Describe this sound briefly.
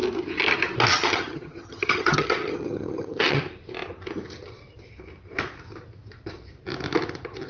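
Clear plastic visor of a KYT full-face helmet being fitted onto its side pivot mechanism: a run of plastic clicks and scrapes.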